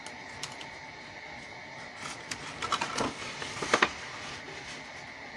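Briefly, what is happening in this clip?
A cardstock gift box being handled and lifted off a paper scoring board.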